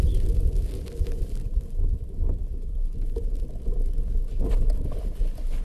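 A bicycle being ridden, heard from the bike itself: a steady low rumble of rolling and wind on the microphone, with scattered clicks and rattles. The higher hiss drops away about one and a half seconds in while the rumble carries on.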